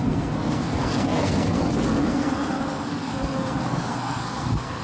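A car overtaking the bicycle on a wet road: its engine and tyre noise swell to a peak about two seconds in, then ease off as it pulls ahead.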